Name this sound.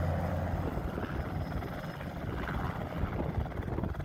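helicopter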